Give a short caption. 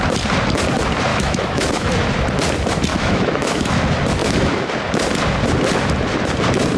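Fireworks display firing a dense, continuous barrage of rapid bangs and crackles from shells and multi-shot cakes.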